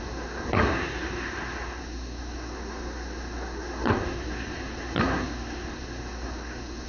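Three sharp booms of tank gunfire on a range, each with a short echoing tail: one about half a second in, a second about three seconds later, and a third a second after that.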